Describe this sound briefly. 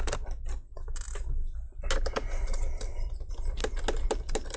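Phillips screwdriver loosening the screws of a laptop's plastic bottom cover: a quick run of small clicks that keeps going, broken by a few short pauses.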